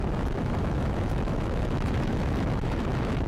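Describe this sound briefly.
Wind rushing over a camera microphone in the airflow under a parachute canopy.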